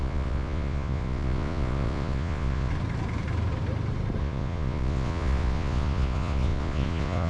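Small motorcycle's engine running steadily with road and traffic noise as it rides in slow city traffic among jeepneys and a truck, a constant low drone throughout.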